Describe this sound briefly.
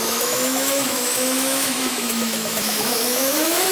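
Formula Student race car engine running on a rolling-road dynamometer, its pitch climbing and easing slowly as the revs are raised and let off.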